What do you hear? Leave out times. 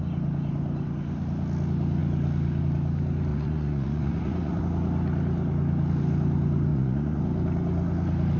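Cessna 206H Stationair's six-cylinder Lycoming piston engine and propeller running steadily at low power while taxiing.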